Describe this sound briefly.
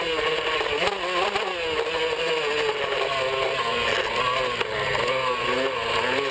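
Yamaha YZ125 two-stroke single-cylinder motocross engine running hard, revving up and dropping back over and over as the rider works the throttle and gears. Wind and rumble on the handlebar-mounted microphone run under it.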